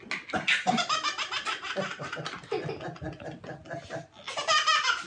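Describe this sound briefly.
A baby laughing hard in long runs of rapid, breathy belly laughs.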